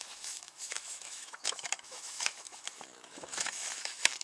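Paper sheet being peeled and pulled off a steelbook case, an irregular crackling rustle with small clicks where it comes away from the glue, and a sharp click near the end.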